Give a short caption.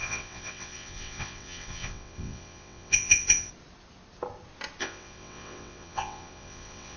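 Wire whisk mixing sugar and cornstarch in a ceramic bowl.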